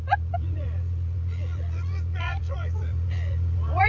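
Jeep engine idling steadily, a low even hum, with faint voices talking in the background.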